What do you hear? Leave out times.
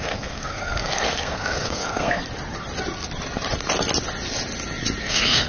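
A hand trowel digging and scraping in gritty soil while cabbage plugs are planted, heard as a few short scrapes and taps, with chickens clucking.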